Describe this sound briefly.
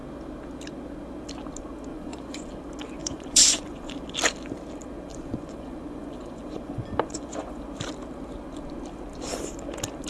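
Close-miked chewing and biting of oven-roasted chicken wings: wet mouth sounds broken by many short, sharp clicks and crackles.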